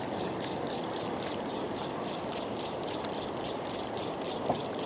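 A small Fugu Eiji 1000 spinning reel is being cranked to retrieve a lure, giving a quick, fairly even ticking at about four ticks a second. Behind it is a steady rush of wind and surf.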